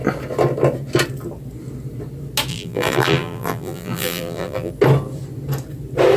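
Sheet-metal case of a soldering and rework station being handled on a workbench: scattered knocks and clunks as it is picked up, turned over and set back down, the loudest about three and five seconds in, over a faint steady low hum.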